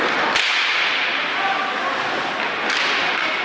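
Sharp cracks of hockey stick on puck during ice hockey play: a loud one about half a second in and a second near three seconds, with a lighter tap just after, over a steady wash of rink noise and faint voices.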